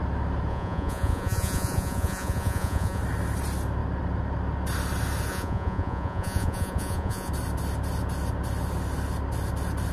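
Compressed-air blow gun hissing in blasts as a clogged fuel tank vent is blown clean. Two long blasts come first, then a quick run of short puffs near the end, over a steady low hum.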